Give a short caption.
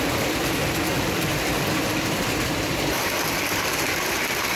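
Lionel O-gauge model trains running on tubular three-rail track and switches: a steady rumble of wheels and motors.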